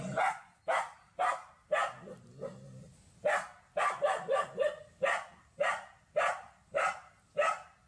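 Dog barking repeatedly at a monitor lizard, short sharp barks about two a second that stop near the end.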